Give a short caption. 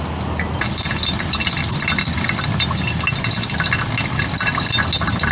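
Pour-over coffee dripping from a ceramic cone dripper into a glass server. After a quiet start it becomes a busy run of small drips and patters.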